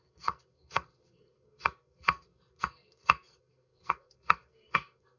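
Kitchen knife slicing hachiku bamboo shoots on a wooden cutting board: about ten crisp chops, roughly two a second with a couple of short pauses, each stroke knocking through onto the board.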